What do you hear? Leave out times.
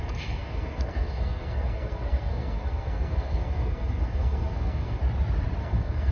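A CSX diesel freight train and an Amtrak diesel passenger train passing at close range: a loud, steady low rumble of locomotive engines and rolling wheels.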